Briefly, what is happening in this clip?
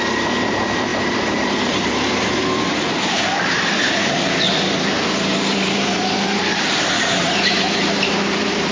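Racing kart motor running hard.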